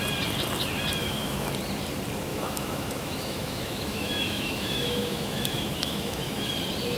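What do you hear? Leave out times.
Several songbirds chirping and whistling over a steady outdoor background hiss.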